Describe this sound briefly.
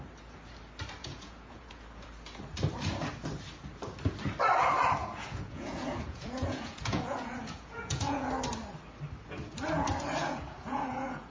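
Several dogs play-fighting, barking and yipping in short repeated bursts, with claws scuffling on a hard floor.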